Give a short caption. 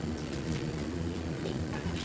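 Commercial Chinese wok range running: the gas burner under the wok and the extraction hood make a steady low rumble, with a few sharp clinks of a metal ladle against the steel wok.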